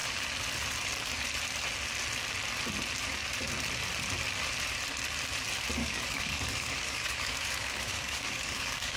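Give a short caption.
Spaghetti and diced pancetta sizzling in a frying pan, a steady hiss, with a few soft knocks as wooden spatulas toss the pasta.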